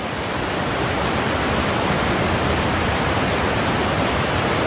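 Whitewater rapid: a steady rush of churning water over rocks, growing a little louder over the first couple of seconds.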